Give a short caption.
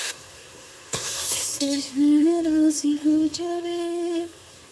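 Chicken pieces frying in hot oil in a stainless steel pot, stirred with a spatula: sizzling, with sharp clicks of the spatula against the pot.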